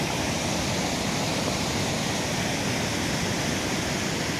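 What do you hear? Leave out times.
Snowmelt-fed mountain river rushing over rocks and white-water cascades, a steady, even noise of running water.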